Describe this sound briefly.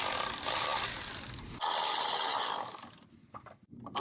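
A ratchet spinning a 13 mm bolt out in two runs.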